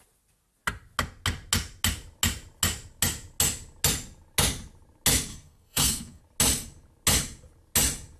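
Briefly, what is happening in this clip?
Hammer tapping a Toyota Crown twin-pot brake caliper half held in a vise by its piston, driving out the rusted, seized piston.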